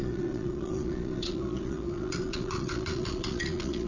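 Metal spoon clinking and scraping inside a glass mason jar of thick sea moss gel: one sharp clink at the start, then a quick run of clinks in the second half, several a second. A steady low hum runs underneath.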